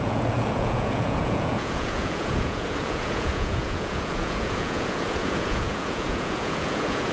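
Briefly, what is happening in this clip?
River water rushing steadily.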